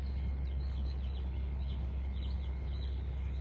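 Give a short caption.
Steady low rumble with small birds chirping in short calls over it.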